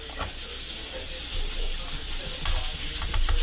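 A small screwdriver turning a screw in a MacBook Air's aluminium bottom panel: a faint scratchy, crackly ticking, with a few sharp clicks and taps on the metal case in the second half.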